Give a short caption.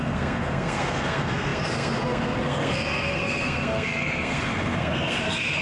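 Ball hockey play: short high squeaks of players' shoes on the playing surface and a few sharp stick or ball clacks, over a steady low rumble.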